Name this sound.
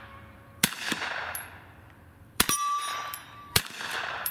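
carbine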